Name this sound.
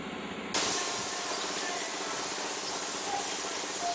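mechanical noise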